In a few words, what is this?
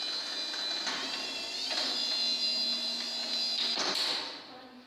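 stair climber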